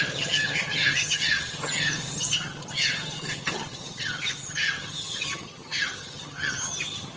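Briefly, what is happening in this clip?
A troop of long-tailed macaques squealing, with many short, high squeaks and chirps overlapping throughout, mixed with scattered sharp clicks and rustles.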